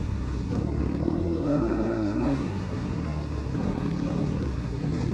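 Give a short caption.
Enduro dirt bike engine under way on a rough trail, the revs climbing and dropping again and again as the throttle is worked.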